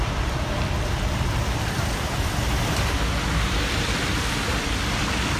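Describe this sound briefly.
Traffic sound at a bus terminal: city bus engines rumbling steadily at idle and low speed, with road noise from the wet pavement.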